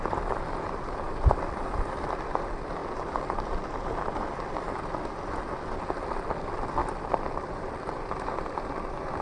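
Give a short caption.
Steady rolling noise of an e-bike riding along a road, with wind buffeting the camera's microphone and many small scattered ticks.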